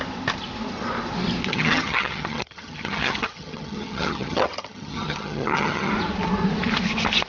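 A bare fist hammering a steel nail into a wooden plank: a series of about eight irregular sharp knocks, the loudest a little under four and a half seconds in.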